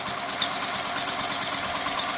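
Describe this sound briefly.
Juki sewing machine with a walking foot running at a steady, slow quilting speed, the needle and feed stitching in a fast even rhythm as a straight line is sewn through quilt layers.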